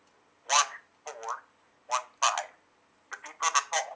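A voice over a mobile phone's speaker, heard as short, choppy bursts with gaps between them.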